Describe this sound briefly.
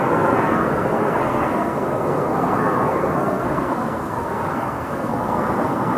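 Bombardier CRJ900's twin rear-mounted GE CF34 turbofans at take-off thrust as the jet climbs out.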